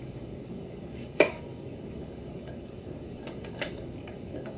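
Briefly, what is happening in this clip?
Socket, extension and T-bar handle clinking and clicking against the flywheel nut and each other as the tools are fitted and worked, in scattered sharp metallic clicks.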